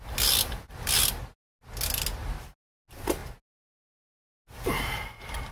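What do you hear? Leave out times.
Socket ratchet clicking in about six short runs with pauses between, as bolts on a car's brake assembly are turned.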